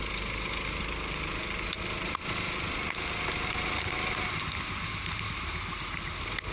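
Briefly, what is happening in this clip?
Racing kart engine running under load, its pitch rising and falling as the kart speeds up and slows, under a steady hiss of tyre spray and rushing air on a wet track, with frequent sharp ticks.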